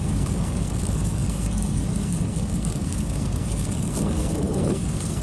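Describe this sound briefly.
Steady low road and engine rumble inside a car driving on a snowy, slushy road.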